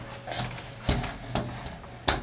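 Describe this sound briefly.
A baby's palms slapping against a mirrored closet door, making irregular knocks and rattles of the door panel.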